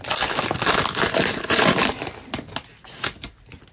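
Plastic-foil trading-card hanger pack wrapper being crinkled and torn open: a couple of seconds of dense crackling that tails off into a few light rustles and clicks.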